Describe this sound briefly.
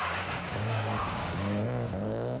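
Renault Clio rally car driven flat out on a loose surface.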